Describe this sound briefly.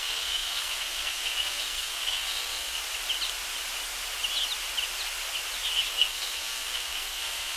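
Small songbirds chirping and twittering in a near-constant stream of short high calls, over a steady outdoor hiss.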